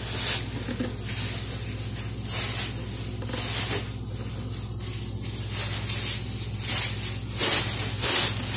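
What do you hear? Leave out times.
Contact paper crinkling and rustling as it is handled.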